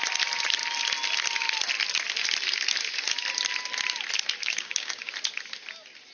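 Audience clapping and cheering, with a few long shouted calls over the applause; the clapping thins out and dies away from about five and a half seconds in.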